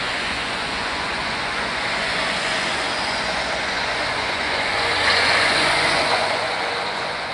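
Street traffic: cars driving past with a steady road noise, one passing closer and louder about five to six seconds in.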